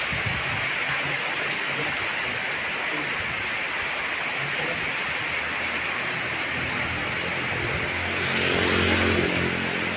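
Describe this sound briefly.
Heavy rain pouring steadily, a dense hiss.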